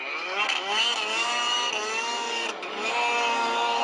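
Snowmobile engine revving hard, its pitch climbing about half a second in and then held high as the sled powers up a slope, with a brief drop in revs about two-thirds of the way through.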